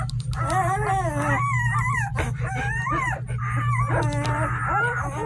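A litter of week-old German Shepherd puppies squeaking and whimpering as they nurse, many short rising and falling cries overlapping one another, over a steady low hum.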